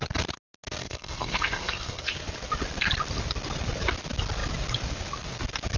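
Shallow rocky creek trickling, with scattered small clicks and taps over it. The sound drops out completely for a moment about half a second in.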